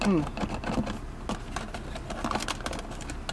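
Plastic cup-holder trim in a car's centre console being pressed and tapped by hand: a run of light, irregular plastic clicks and taps.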